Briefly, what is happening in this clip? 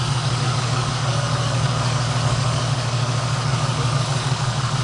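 1981 VAM Gremlin X's 258 (4.2 L) inline six idling steadily through headers and true dual 2-inch straight pipes with Magnaflow catalytic converters.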